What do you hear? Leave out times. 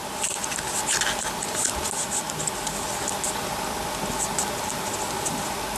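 Small sharp clicks and scratches of fingers handling the opened iPhone 4's internals while working its battery connector back into place.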